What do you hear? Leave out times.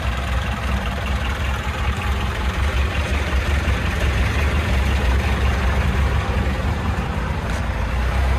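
Small dump truck's engine running as the truck manoeuvres slowly, with the engine note rising and falling in places.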